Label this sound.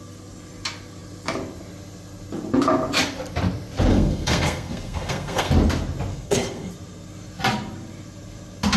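knocking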